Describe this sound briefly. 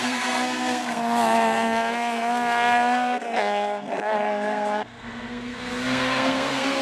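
Hillclimb race car's engine under hard acceleration, its revs climbing and dropping again and again as it shifts through the gears and lifts for the bends.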